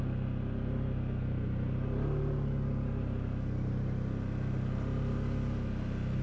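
Can-Am Outlander 700 ATV's single-cylinder Rotax engine running under way at a steady throttle, its note rising a little about two seconds in.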